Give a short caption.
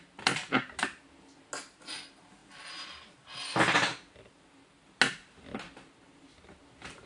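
Irregular clicking, knocking and rattling of a plastic cat track toy being batted and pawed by a kitten, in quick clusters with gaps between.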